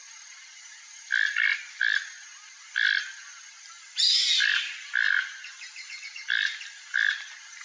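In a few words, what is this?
animal calls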